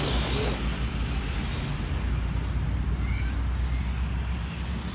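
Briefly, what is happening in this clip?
Traxxas Maxx 4S RC monster truck with a Surpass 4076 2200 kV brushless motor driving across sandy gravel, its motor whine rising and falling faintly a few times over a steady low rumble.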